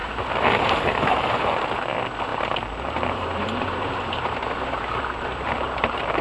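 Heard from inside an off-road vehicle's cabin: tyres churning through liquid mud, with a dense crackling, splattering hiss of mud and water thrown against the wheel arches and underbody. Under it runs a low engine drone whose note changes about two and a half seconds in.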